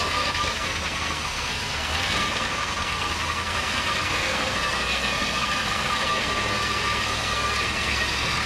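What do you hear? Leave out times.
Road and drivetrain noise heard from under the front end of a 2006 Jeep Commander on the move: a low rumble and tyre hiss with a steady high-pitched tone running through it. This is the front-end noise that new struts, wheel bearings and CV axles did not cure, which a shop diagnosed as a worn ring and pinion bearing in the front differential.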